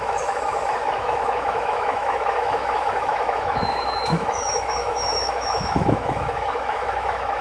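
Steady engine hum of idling vehicles and construction machinery. About four seconds in, a short high whistled note is followed by four quick higher notes.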